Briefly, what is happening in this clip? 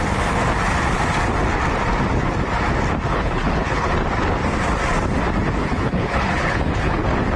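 Steady wind noise rushing over the microphone of a bike-mounted camera on a road bike riding at race speed in a pack, with road noise from the tyres beneath.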